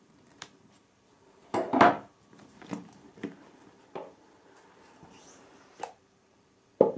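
Handling a cardboard smartphone box: a string of knocks and taps, the loudest about one and a half seconds in and another near the end, with a soft scraping as the outer sleeve comes off and the inner box slides out.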